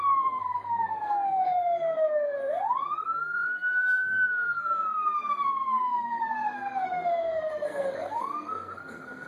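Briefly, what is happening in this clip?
Fire engine siren wailing.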